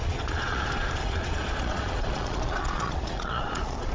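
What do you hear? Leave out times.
Spinning reel being cranked to wind in a hooked fish: a soft stop-start whirr over a low steady rumble.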